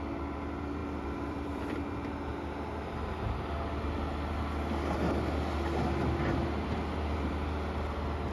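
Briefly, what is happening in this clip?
Kobelco SK120-1 excavator's diesel engine running steadily while loading a dump truck, with four sharp metallic knocks.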